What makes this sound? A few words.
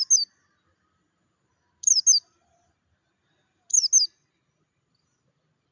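white-eye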